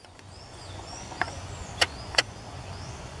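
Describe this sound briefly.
Scattered sharp snaps, single and spaced apart.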